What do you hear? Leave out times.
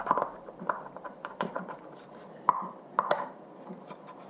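A paper cartridge oil filter and its plastic housing cap handled and pressed together. Rubbing and scattered sharp clicks as the filter is clipped onto the cap.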